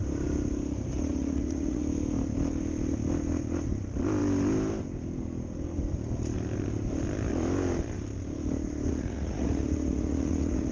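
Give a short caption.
Suzuki DR-Z400's single-cylinder four-stroke engine running under way on a dual-sport motorcycle.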